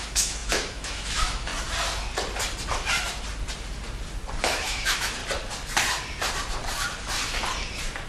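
Sneakers scuffing and shuffling on a rubber gym floor: quick, quiet steps in and back.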